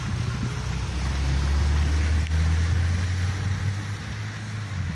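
A car passing close by on a wet street: a low engine rumble that swells a second or two in and eases off near the end, over a steady hiss of tyres on wet pavement.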